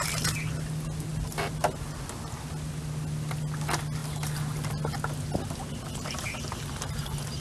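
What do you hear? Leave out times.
Light rustling, patter and small knocks of a fine-mesh net and its bamboo frame being handled, with scattered clicks, over a steady low hum.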